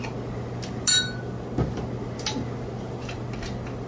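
Measuring spoon and spice containers handled. A sharp, ringing clink about a second in, then a few light ticks and taps, over a faint steady low hum.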